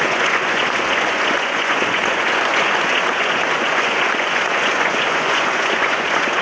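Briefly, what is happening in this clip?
A concert audience applauding steadily: many hands clapping at once in a dense, even clatter that holds its level.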